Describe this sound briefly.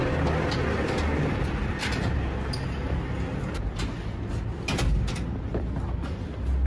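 Front door being handled.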